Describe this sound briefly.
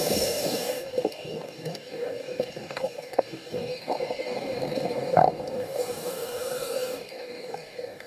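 Scuba diver breathing through a regulator, heard underwater.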